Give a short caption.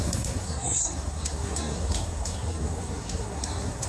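Hummingbirds giving many short, high, thin chip notes, scattered irregularly throughout, over a low steady background rumble.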